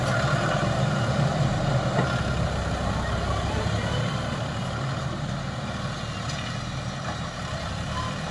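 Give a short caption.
Sanman 6000 tractor's diesel engine running steadily.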